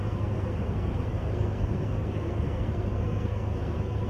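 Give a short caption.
Steady low rumble of outdoor background noise.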